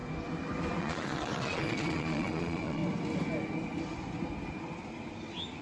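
A vehicle's rumble rises and fades over a few seconds, loudest about one and a half to two and a half seconds in. Birds chirp near the end.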